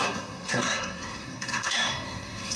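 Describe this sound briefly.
Steel pieces clinking and clanking against each other in a metal workshop.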